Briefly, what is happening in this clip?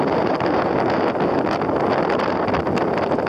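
Wind buffeting the microphone over the steady running noise of a boat under way on the water.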